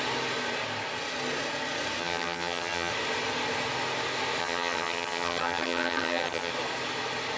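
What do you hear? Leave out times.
Homemade mini bike's small two-stroke engine running steadily at low speed, its idle not yet adjusted and its throttle improvised.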